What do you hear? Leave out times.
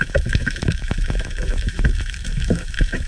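Underwater sound through an action camera's housing: a constant crackle of sharp clicks over a low water rumble.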